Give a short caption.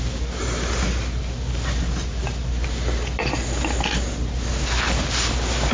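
Handling noise: hands rubbing and shifting a handheld decibel meter.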